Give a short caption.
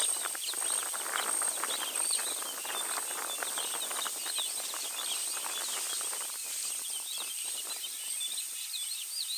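Savanna bush ambience.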